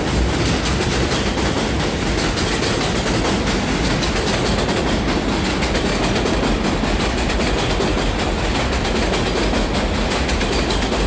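Elevated subway train passing overhead on a steel elevated structure: a loud, steady rumble with a rapid clatter of wheels over the rail joints.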